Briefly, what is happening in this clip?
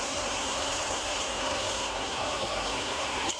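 Benchtop drill press running with a large bit boring a hole through a plywood plate: a steady motor hum under the rasp of the cut.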